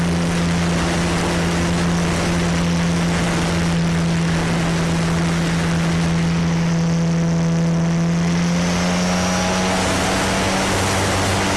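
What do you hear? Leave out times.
Electric motor and propeller of a Parkzone T-28 RC model plane droning steadily in cruise, heard from the plane's onboard camera with wind rushing past.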